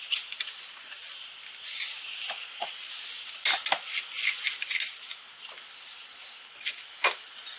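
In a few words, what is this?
rotary tool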